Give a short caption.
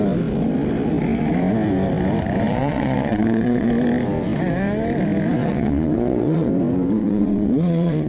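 KTM 125 two-stroke dirt bike engine revving hard, its pitch rising and dropping over and over as the throttle opens and closes.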